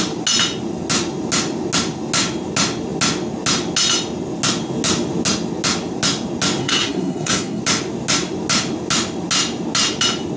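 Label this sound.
hammer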